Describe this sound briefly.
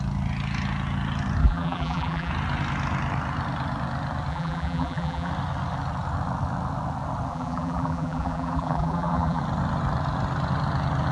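Powered parachute's engine and propeller droning steadily in flight, the pitch holding level.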